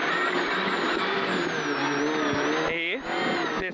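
Citroën Saxo rally car's engine running hard at steady high revs under load, heard from inside the cockpit. Near the end the note breaks off and cuts in and out sharply as the driver comes off the throttle.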